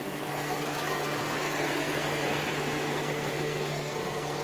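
A 2015 Ford F-250's 6.2-litre gas V8 idling steadily with the hood open, a constant low hum under an even whir. It sounds in order.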